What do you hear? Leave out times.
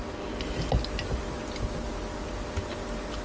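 Close-miked eating sounds: quiet chewing and a few scattered small clicks and taps.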